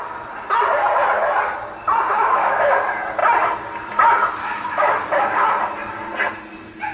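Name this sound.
dog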